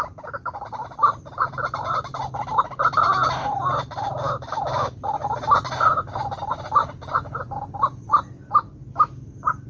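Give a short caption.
White-breasted waterhen calling.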